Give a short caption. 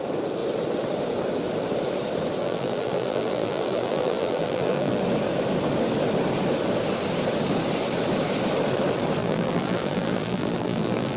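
Steady, loud rush of wind over the microphone mixed with longboard wheels rolling on asphalt at high speed down a hill.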